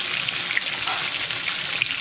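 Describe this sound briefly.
Battered redfish fillets sizzling steadily as they shallow-fry in hot canola oil in a skillet.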